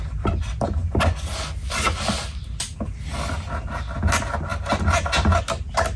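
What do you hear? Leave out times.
Irregular scraping and rubbing with many small clicks, a folding knife being drawn through material and handled during cut testing.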